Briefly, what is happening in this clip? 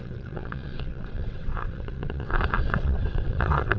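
Wind buffeting the microphone with a steady low rumble, over water lapping and splashing around inflatable paddleboards on the sea, with scattered short splashes and knocks.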